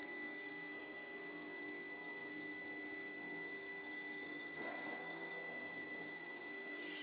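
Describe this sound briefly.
Induction hardening line for steel plate running: a loud, steady, high-pitched whine with fainter tones above and below it, over a lower steady hum. The whine comes from the induction heating coils and their medium-frequency power supply while the plates are being heated.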